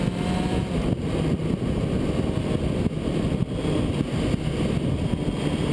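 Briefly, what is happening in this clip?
Honda CBR600 inline-four engine under way.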